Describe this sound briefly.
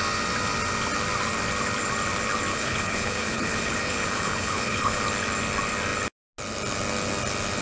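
Ultrasonic system running in water in a resin container: a steady hiss with several high, steady whining tones, the audible noise of ultrasonic cavitation.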